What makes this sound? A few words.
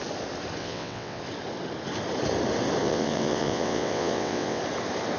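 surf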